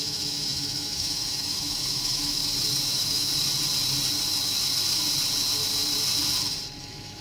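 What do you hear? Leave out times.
Small electric motor and rubber belt drive of a spinning infrared range-sensor scanner whirring.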